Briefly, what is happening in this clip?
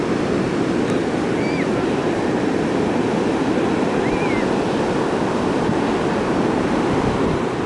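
Atlantic surf: ocean waves breaking and washing in, a steady, continuous rush of water.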